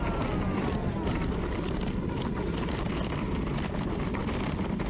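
A small ride-on quad bike running past, its motor whine falling in pitch over the first second, under a steady rushing noise.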